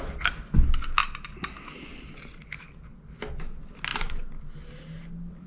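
Light metallic clicks and clinks as a greased bicycle quill stem is worked into the steerer tube with a hex key in hand, with a dull knock about half a second in.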